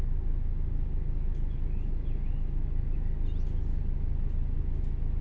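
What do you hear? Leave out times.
Volvo B10BLE 6x2 city bus's diesel engine and ZF automatic gearbox running at a steady, even pace while the bus is under way, heard from inside the passenger area as a continuous low rumble. A few faint light rattles come through now and then.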